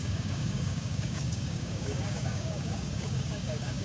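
Steady low rumble of outdoor background noise with faint, indistinct voices in the distance.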